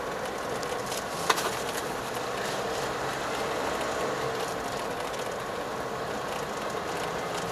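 Steady road and engine noise inside a moving car's cabin, with one short click about one and a half seconds in.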